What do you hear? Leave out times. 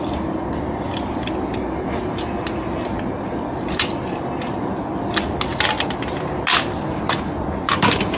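Scattered sharp clicks and knocks of plastic adjustable paving pedestals being handled and set under tiles.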